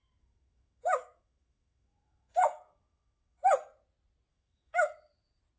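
African grey parrot giving four short bark-like calls a little over a second apart, an imitation of a dog barking.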